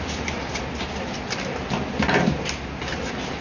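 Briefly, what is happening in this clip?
Hands handling paper and plastic craft materials: scattered small clicks and ticks over a steady hiss.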